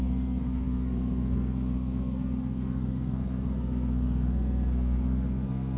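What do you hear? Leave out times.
Lamborghini Urus S twin-turbo V8 idling steadily.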